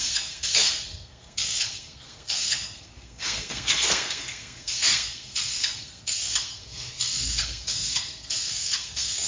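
Aerosol spray can of primer hissing in short bursts, about two a second, as a primer coat is sprayed onto a spoiler.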